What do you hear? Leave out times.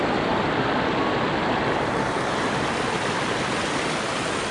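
Shallow rocky river running over stones and boulders: a steady rush of water.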